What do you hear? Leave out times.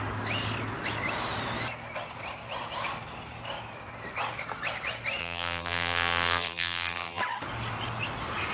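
Kyosho MP9e 1/8-scale electric RC buggy running laps on a dirt track: motor whine rising and falling with the throttle, tyre noise on the dirt, and scattered knocks as it lands and hits the track.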